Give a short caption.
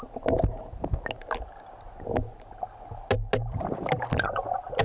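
Muffled water sloshing and gurgling around a camera held at and just under the water surface, starting with a splash, with many sharp clicks and knocks throughout.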